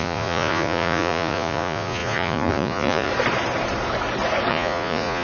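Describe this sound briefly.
Choppy water lapping and splashing, with a steady low hum underneath.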